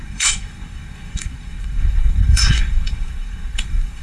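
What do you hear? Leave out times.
Metal spoon clinking and scraping against a ceramic plate as food is scooped up: a handful of light clinks.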